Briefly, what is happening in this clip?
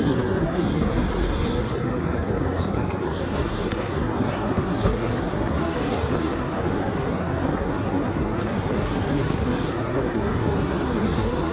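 Steady rushing wash of ocean surf, with no breaks or distinct impacts.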